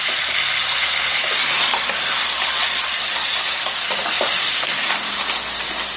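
Crab and freshly added milk sizzling in a hot pot, with a spatula stirring and now and then knocking against the pot.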